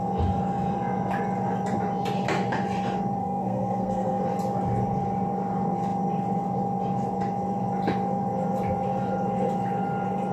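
A steady hum with a few faint, short clicks of a utensil against a cooking pot, the clearest nearly two and a half seconds in.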